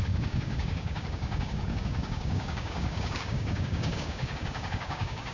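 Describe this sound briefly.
Wind buffeting the microphone over the rumble of a passenger train running at speed on the rails.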